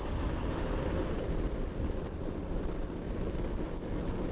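Wind rushing over the helmet microphone of a moving motorcycle, a loud steady rumble with the engine running underneath.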